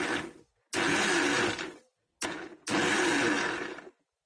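Electric mixer grinder pulsed in short bursts of about a second each, with a brief blip between two of them, grinding peeled orange segments with water. It is run slowly in pulses so the seeds are not crushed, which would make the juice bitter. It stops about four seconds in.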